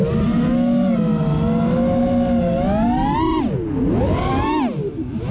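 FPV racing quadcopter's four brushless motors and propellers whining, heard from the camera on board. The pitch rises and falls with the throttle, climbs sharply just before three and a half seconds in as the quad flips over, then drops low and quieter about four and a half seconds in before picking up again.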